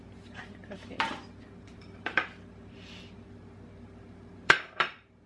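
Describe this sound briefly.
Dishes and cutlery clinking and knocking as a kitchen is tidied up: a scattering of separate sharp knocks.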